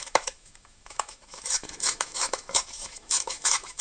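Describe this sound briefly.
Scrapbook paper being torn by hand to give a ripped edge: a run of small, irregular crackles.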